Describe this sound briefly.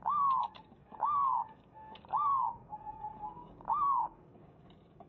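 Zebra dove (perkutut) singing.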